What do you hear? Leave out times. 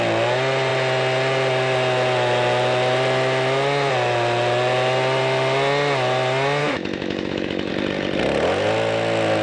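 Gas chainsaw ripping an elm log lengthwise along the grain, its engine at high speed with the pitch dipping and recovering under load.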